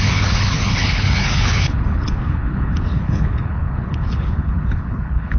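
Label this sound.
aerosol spray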